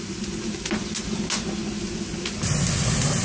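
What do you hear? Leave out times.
A few sharp clicks and snaps.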